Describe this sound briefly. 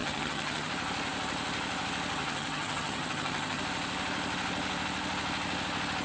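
Band sawmill running, its blade cutting lengthwise through a waterlogged log just pulled from a river.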